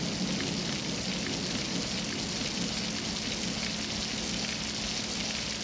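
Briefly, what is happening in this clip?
Water from a small decorative waterfall pouring and splashing steadily into its rock pool.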